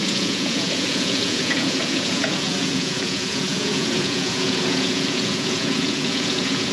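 Fish sizzling as it cooks, a steady loud sizzle that starts and stops suddenly.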